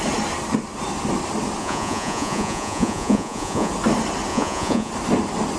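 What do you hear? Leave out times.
Machinery of a rotary goat milking parlour running: a steady rumble and hiss from the turning platform and milking equipment.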